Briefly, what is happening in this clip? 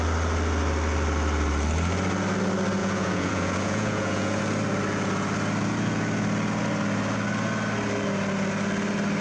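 Agrifull 100DT tractor engine working hard under load, pulling a five-shank subsoiler through the ground, with a loud exhaust note.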